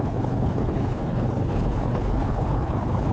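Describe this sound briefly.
Harley-Davidson Road Glide's Milwaukee-Eight V-twin running at highway speed.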